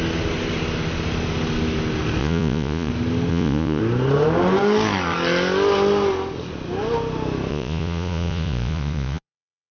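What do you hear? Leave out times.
Motorcycle ride in traffic close behind a Ferrari 488 GTB with a Capristo exhaust: a steady engine drone.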